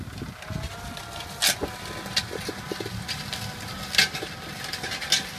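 Farm tractor's engine running steadily as it pulls a disc harrow through dry soil, with a few sharp clicks or knocks now and then.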